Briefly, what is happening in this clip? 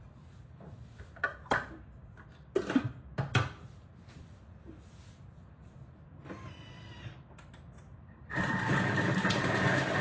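A few sharp knocks and clatters of a spatula against a plate and the Thermomix bowl.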